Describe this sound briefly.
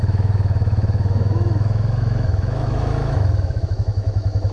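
A Yamaha FZ25's freshly rebuilt 249 cc single-cylinder four-stroke engine runs at low revs while the motorcycle rolls slowly over rough dirt.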